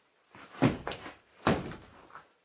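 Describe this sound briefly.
Punches landing on a heavy punching bag, each a dull thud.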